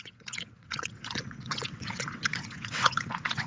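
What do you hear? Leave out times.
Cavalier King Charles spaniel lapping water from a small plastic tub.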